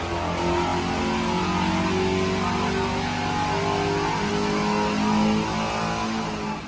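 Carbureted 436-cubic-inch stroker small-block Chevy V8 pulling at full throttle on an engine dyno, its pitch rising steadily as it sweeps up to about 6,500 rpm. It backs off and fades near the end. Heard through the dyno control-room window.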